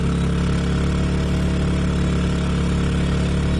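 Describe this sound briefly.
Generac iQ2000 inverter generator running steadily under the load of an electric space heater, a constant engine hum.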